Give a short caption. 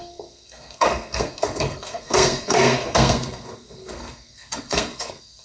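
Fluorescent tubes being fitted into a four-lamp fixture: a series of irregular clicks and knocks as the glass tubes are slid and turned into the lamp holders, a couple with a brief ring.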